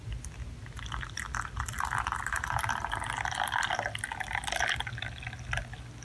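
Hot water poured from a kettle into a porcelain cup of instant coffee powder, splashing and filling. It starts about half a second in and grows weaker near the end as the stream thins.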